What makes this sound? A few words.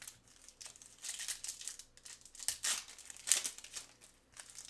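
foil wrapper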